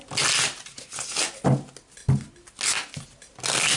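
A deck of tarot cards being shuffled by hand: several short swishing riffles of the cards, with a few soft knocks of the deck in between.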